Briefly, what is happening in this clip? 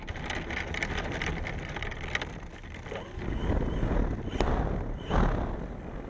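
Onboard sound of a large RC model airplane rolling on a rough dirt strip: its engine and propeller running under wind noise on the microphone, with a number of short knocks and rattles as the airframe bumps over the ground.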